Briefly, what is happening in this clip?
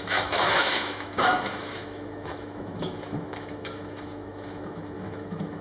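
Crinkling and rustling of the plastic backing film on carbon fiber prepreg as it is handled and peeled off.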